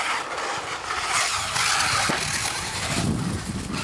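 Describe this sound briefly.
Brushless electric RC cars driven hard on a gritty concrete pump track: motor whine and tyres scrabbling on the grit and dust. The sound swells and drops repeatedly as the cars are throttled through the dips.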